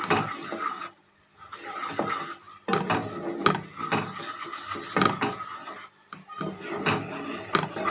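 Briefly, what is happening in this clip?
Wooden spatula stirring and scraping a thick, bubbling jaggery syrup with ground spices in a non-stick frying pan, in runs of quick strokes with a few short pauses.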